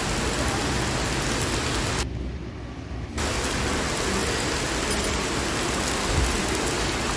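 Steady rain, an even hiss that briefly goes duller and quieter about two seconds in.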